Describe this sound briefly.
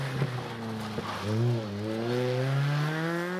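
Ford Fiesta rally car engine at full effort.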